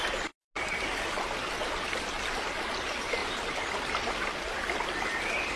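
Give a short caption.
Steady rushing of a flowing stream.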